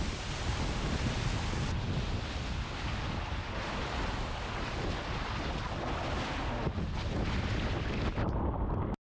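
Strong, gusty wind of about 20 to 30 knots buffeting the microphone, a heavy low rumble over a rush of wind and water. It cuts off abruptly just before the end.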